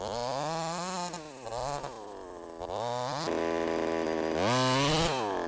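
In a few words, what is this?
RC car engine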